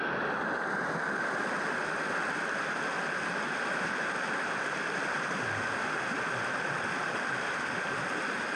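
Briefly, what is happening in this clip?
Steady rush of a high, fast-flowing river.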